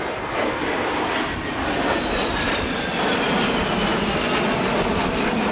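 Three Panavia Tornados' twin Turbo-Union RB199 turbofans in a close formation flypast: a jet roar that grows louder throughout, with a high whine that falls steadily in pitch as the jets pass.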